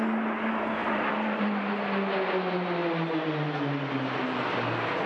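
A formation of six Pilatus PC-9/A turboprop trainers flying past, a loud propeller drone. Its pitch holds steady at first, then falls over the second half as the aircraft pass.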